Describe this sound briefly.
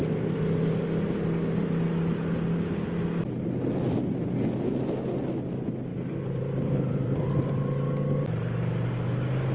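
Snowmobile engines running steadily, their pitch shifting abruptly a few times.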